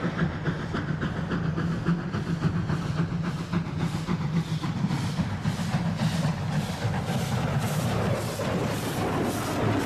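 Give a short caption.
Ol49 steam locomotive working hard as it pulls a passenger train, its exhaust chuffing in a steady rhythm over hissing steam. It grows louder as the engine approaches and passes.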